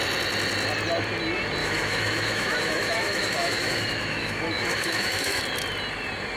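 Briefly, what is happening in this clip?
Radio-controlled O&K model hydraulic excavator and model truck running, a steady motor and pump whir with a high whine.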